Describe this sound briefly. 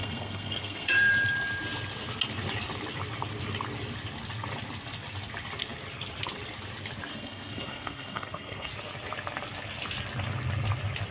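A spatula scraping and knocking against a metal kadai as a thick fish curry is stirred.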